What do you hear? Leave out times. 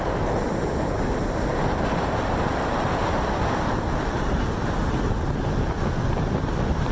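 Steady wind rushing on the microphone over the road and tyre noise of a car driving down a winding mountain grade, heard from inside the moving car.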